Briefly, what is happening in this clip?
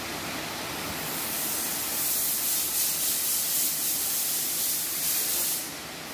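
Automatic rollover car wash spraying water over a car with a steady hiss.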